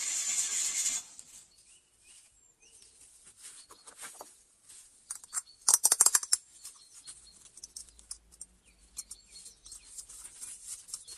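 Steel wool scrubbing the copper kettle's body, a steady hiss that stops about a second in. Then quiet handling of the copper lid and its knob, small clicks and scrapes, with a short burst of sharp clicking about five and a half seconds in.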